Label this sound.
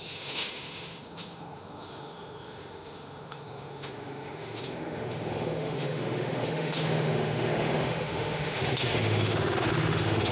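leaves and twigs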